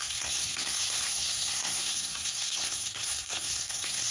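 Pieces of drumstick (moringa pod) sizzling and crackling in hot oil with mustard seeds in a stainless steel kadai. Near the end they are stirred with a wooden spatula.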